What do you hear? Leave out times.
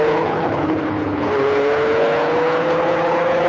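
Matra V12 engine of a 1978 Ligier Formula 1 car heard onboard at racing speed.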